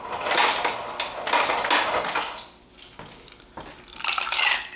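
Ice cubes clattering as they drop from a refrigerator door's ice dispenser for the first couple of seconds. About four seconds in there is another short rattle of ice as the cubes go into a glass.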